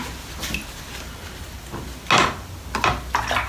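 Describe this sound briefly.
Painting tools being handled on a work surface: a quick run of small clicks and scrapes.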